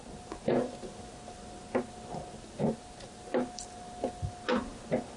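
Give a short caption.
A clear Lexan RC car body being handled while a wet-applied vinyl decal is pressed onto it: irregular sharp clicks, taps and crinkles of the thin plastic shell flexing under the fingers.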